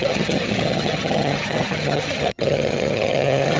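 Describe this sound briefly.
Trials motorcycle engine: an uneven, popping run at low revs.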